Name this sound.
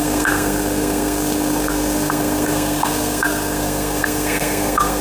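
espresso machine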